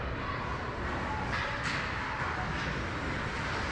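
Steady indoor ice-rink noise during hockey play, a broad hum of skates, players and arena, with two short sharp clacks about one and a half seconds in.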